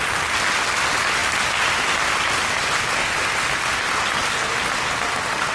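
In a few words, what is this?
applause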